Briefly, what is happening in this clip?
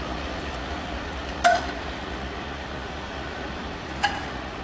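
TEP70 diesel-electric locomotive running light and pulling away.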